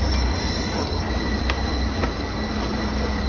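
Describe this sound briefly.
Handheld fiber laser welder (IPG LightWELD XR) running a filler-wire weld around a stainless steel tube.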